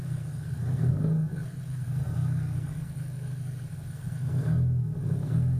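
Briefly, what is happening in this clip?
Subaru Impreza STI's turbocharged flat-four running through an A.R.T. titanium aftermarket exhaust.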